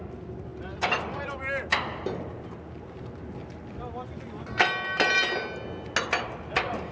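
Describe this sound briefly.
Metal clanks and knocks from the latching hardware and deck of a floating military raft bridge as its bays are joined, with voices calling.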